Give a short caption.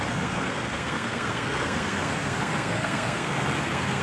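Heavy rain falling on a city street, with traffic passing.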